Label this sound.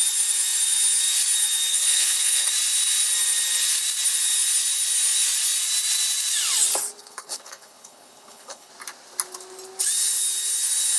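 power drill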